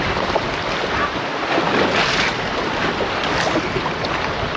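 Wind-driven lake chop lapping and slapping against the hull of a bass boat, with wind on the microphone and a few small knocks; a brief louder rush of water comes about two seconds in.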